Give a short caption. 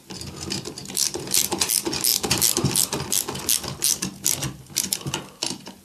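Ratcheting screwdriver clicking in runs of rapid clicks as bolts are tightened against nylock nuts on a CNC plate's wheel assembly.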